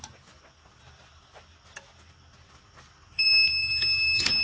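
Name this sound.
heat press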